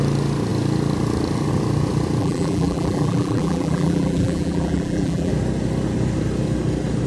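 A small motorcycle engine running steadily at cruising speed, its low hum wavering a little, over a haze of road and wind noise.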